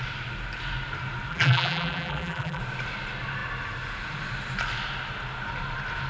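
Ice hockey play in an arena: a steady hum throughout, with one sharp crack of a hit just under one and a half seconds in and a lighter one about four and a half seconds in.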